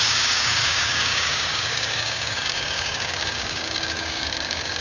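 Angle grinder spinning down after being switched off, its whine falling in pitch and fading over a couple of seconds, over a steady low hum.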